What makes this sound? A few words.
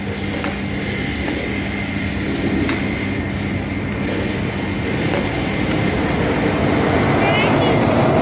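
engine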